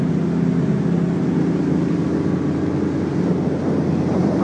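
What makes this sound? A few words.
motorboat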